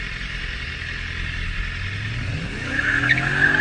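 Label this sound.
car tyres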